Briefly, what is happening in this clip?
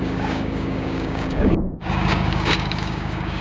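A steady low mechanical hum like a running engine, with the rustle and knocks of gear being handled.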